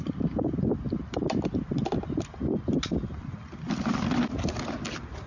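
Hard plastic clicking and knocking as a toy grabber arm lifts and tips a small toy trash bin over a plastic wastebasket and knocks it against the rim. A brief rustle a little past the middle as a hand reaches into the basket.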